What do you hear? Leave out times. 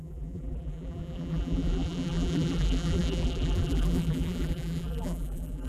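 Wind buffeting the microphone of a camera on a paraglider in flight: a loud, rough rumble that rises and falls in gusts.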